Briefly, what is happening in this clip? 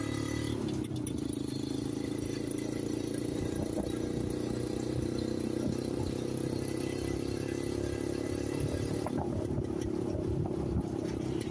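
A motorcycle-driven tricycle's engine runs steadily as it drives along the street, heard from inside the sidecar, with road and traffic noise around it.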